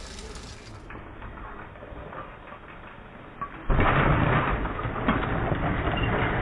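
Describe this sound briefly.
Mountain bike coming down a dirt trail close by.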